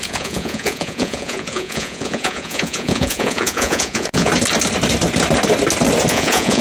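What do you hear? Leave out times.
Hailstones hitting the roof and skylight of a truck camper, a dense, irregular clatter of many impacts heard from inside.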